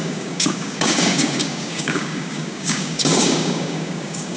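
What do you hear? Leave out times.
Tennis rally: a racquet strung with Signum Pro Firestorm polyester string and the opponent's racquet striking the ball in turn.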